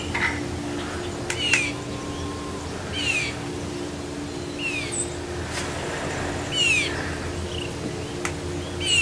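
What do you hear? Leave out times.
Small birds chirping on and off: many short, downward-slurred chirps and quick runs of repeated high notes, over a steady low hum.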